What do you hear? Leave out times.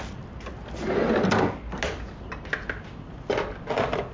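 Groceries being put away in a refrigerator: plastic bags rustling and bottles and packages set down on the shelves with a series of knocks.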